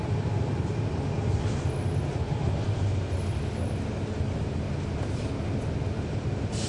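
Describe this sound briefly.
Cummins ISL9 diesel engine of a 2012 NABI 40-SFW transit bus running under way.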